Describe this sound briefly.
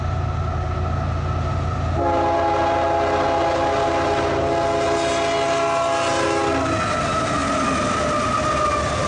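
Canadian Pacific GE ES44AC diesel locomotive sounding its air horn for the crossing as it approaches.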